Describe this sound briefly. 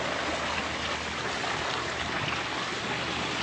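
Wind buffeting the microphone over the rush of sea water around a sailboat moving under sail, a steady loud noise with no engine running.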